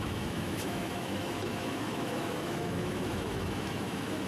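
Steady low rumble of vehicle engines and traffic, with a couple of light clicks.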